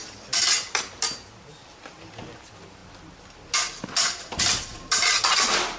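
Sabre blades clashing in quick cut-and-parry exchanges of a fencing drill: a flurry of about six sharp metallic clangs, a pause, then another flurry of about five.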